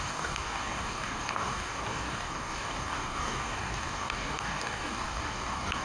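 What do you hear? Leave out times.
Steady rain falling in woodland, with about eight sharp taps of heavier drops scattered through it.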